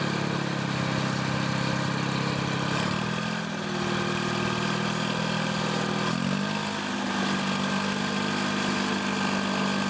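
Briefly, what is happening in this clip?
GM 2-71 Detroit Diesel, a two-cylinder two-stroke diesel fitted to a 1949 Farmall M, running with a steady clatter.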